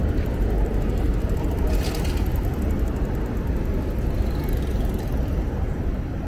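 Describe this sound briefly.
Steady low rumble of city street noise, traffic and wind.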